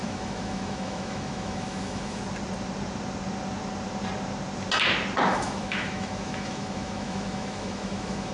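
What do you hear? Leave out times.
Snooker balls clicking.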